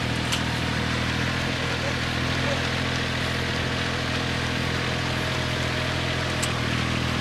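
Engine of an old Yanmar 10-row riding rice transplanter running steadily while it plants, with two short sharp ticks, about half a second in and about six and a half seconds in.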